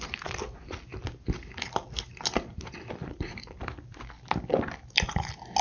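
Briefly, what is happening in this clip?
Close-miked mouth sounds of someone biting and chewing sweet bread: many irregular wet smacks and clicks.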